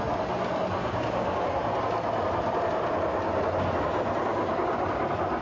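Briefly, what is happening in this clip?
A model Polar Express steam locomotive and passenger cars running along the layout track: a steady sound of motor and wheels on the rails.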